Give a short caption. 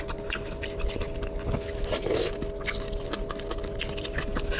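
Close-up eating sounds of saucy braised bullfrog being pulled apart and chewed: wet smacking, sucking and tearing clicks at irregular intervals, over a faint steady hum.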